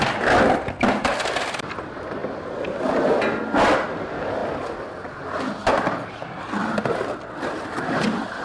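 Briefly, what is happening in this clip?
Skateboard wheels rolling and carving across the bare concrete of an empty swimming pool, with several sharp knocks of the board along the way.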